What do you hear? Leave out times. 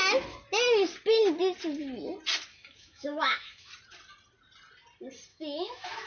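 A young girl talking in a high voice, her words unclear.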